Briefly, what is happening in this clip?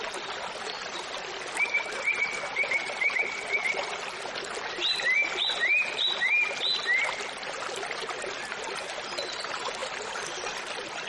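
Steady rush of running water, like a stream.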